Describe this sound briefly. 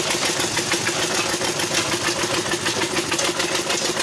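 A palm oil mill's stationary engine, the one that powers the pounding of the palm fruit, running steadily with a fast, even beat.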